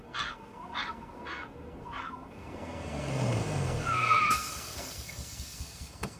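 A bird calls four times, evenly spaced. Then a bus pulls in: its engine noise swells, brakes squeal and air hisses out about four and a half seconds in, and the engine settles into a steady pulsing idle.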